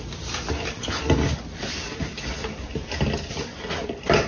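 Small taps and scuffs of a Great Pyrenees puppy moving about on a tile floor, with one sharp knock about four seconds in.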